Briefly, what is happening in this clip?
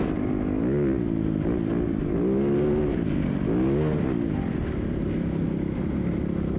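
Dirt bike engine revving up and down under throttle while riding a dirt trail.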